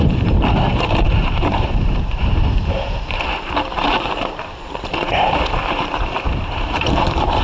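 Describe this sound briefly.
Mountain bike rolling down a rocky gravel singletrack: tyres crunching over loose stones, with frequent irregular rattles and knocks from the bike over bumps.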